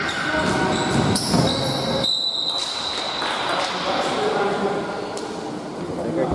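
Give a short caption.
Basketball game in a large gym: a ball bouncing on the hardwood court and players' voices echoing around the hall.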